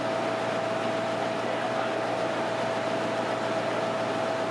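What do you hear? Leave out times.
Studebaker 289 V8 running on an engine dyno, with a steady high whine over the engine through most of the stretch.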